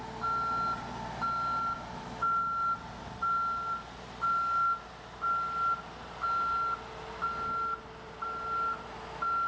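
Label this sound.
motion alarm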